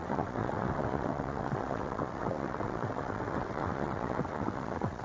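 Large audience applauding, a dense steady clapping that breaks out sharply as the introduction ends. It sounds dull and muffled, like an old recording with no treble.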